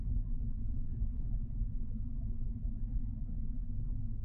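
Helicopter engine and rotor heard from inside the cabin: a loud, steady low rumble with a constant hum, as the helicopter comes in on its approach to land.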